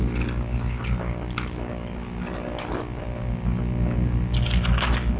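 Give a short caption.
Bible pages being turned.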